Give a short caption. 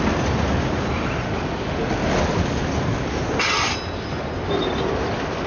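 Cars of a long auto-rack freight train rolling past.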